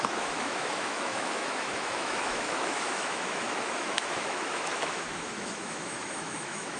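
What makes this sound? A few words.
stream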